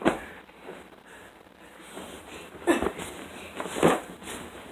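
Pillow fight on a bed: three dull, soft thumps of pillows and bodies hitting the mattress, about a quarter second, three and four seconds in.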